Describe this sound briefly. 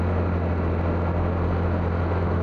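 Motor scooter engine running while riding, with heavy wind noise on the microphone.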